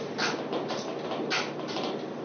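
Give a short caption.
A tanker under way at sea: a steady low rumble from the ship.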